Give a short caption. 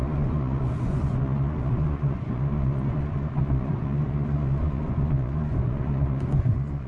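Steady road and engine noise inside a Honda Civic's cabin at highway speed, around 60 mph, with a low rumble.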